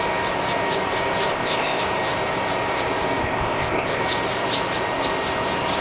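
Small paintbrush stroked quickly back and forth over a book page, laying on purple paint: a string of short, scratchy bristle-on-paper rubs, a few a second.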